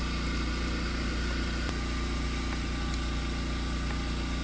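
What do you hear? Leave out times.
A steady, unchanging engine hum at idle: a constant low drone with a few steady tones above it.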